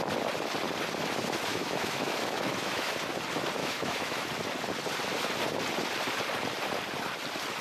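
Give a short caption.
Water rushing and splashing along the hull of a Lancer 25 sailboat under sail, with wind buffeting the microphone.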